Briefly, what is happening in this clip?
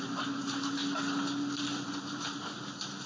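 Large hailstones, some golf-ball sized, striking pavement, grass and siding.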